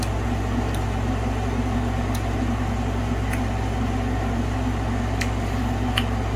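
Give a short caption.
Steady low room hum, like a running fan or appliance, with a few faint, sharp clicks.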